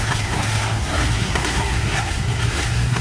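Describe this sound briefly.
Water buffalo wading through shallow water, its legs splashing and sloshing the water step by step, over a steady low rumble.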